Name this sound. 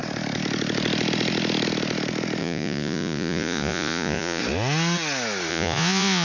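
chainsaw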